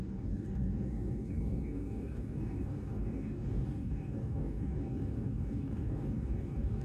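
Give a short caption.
Airliner's jet engines heard from inside the cabin: a steady low rumble.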